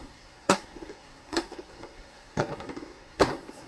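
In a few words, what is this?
hand tools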